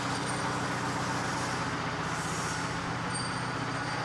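Steady drone of running machinery in a metal-machining workshop: a low hum with a few steady tones under an even hiss.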